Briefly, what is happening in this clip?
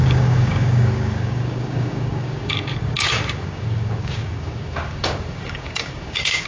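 Small metal parts being handled and set down on a bench, with scattered clicks, clinks and scrapes of wire hose clamps, rubber washers and a metal bracket.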